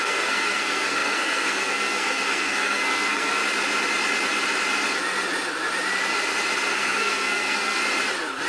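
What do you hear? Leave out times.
Countertop blender blending thick pesto: a few clicks.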